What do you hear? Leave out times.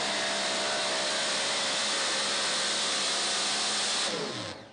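Supercharged engine of a super modified two-wheel-drive pulling truck at full throttle under load from the sled.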